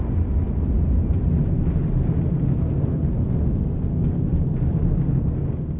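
Rocket engine roar at lift-off: a loud, steady, deep rumble that starts to fade near the end.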